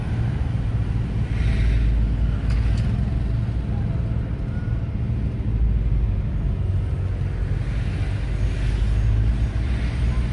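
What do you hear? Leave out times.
A vehicle engine running steadily, with a low, even rumble and road noise.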